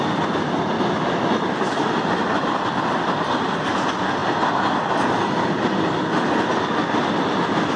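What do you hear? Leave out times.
Indian Railways freight train of loaded open-top wagons passing close by at speed: a steady, even noise of steel wheels rolling on the rails.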